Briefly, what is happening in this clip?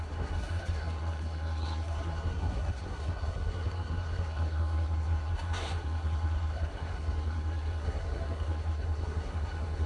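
Diesel locomotives rolling slowly past close by.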